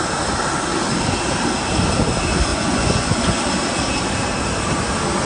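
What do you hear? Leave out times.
Steady turbine noise of an Airbus A320 jet.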